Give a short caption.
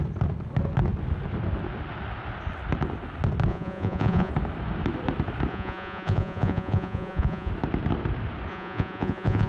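Aerial fireworks shells bursting in a rapid, irregular string of loud bangs.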